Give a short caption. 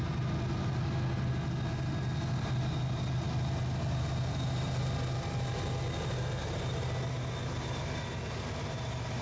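Norfolk Southern freight train's GE ES40DC and EMD SD70M-2 diesel locomotives passing close by under power, a loud, steady low engine hum.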